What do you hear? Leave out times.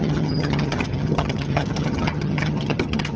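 Twin-shaft shredder's toothed steel rotors tearing up a red drum: a steady grinding crush full of sharp cracks and crunches.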